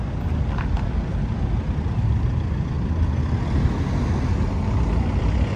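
Road traffic: a motor vehicle running close by, a steady low rumble that grows a little louder toward the end.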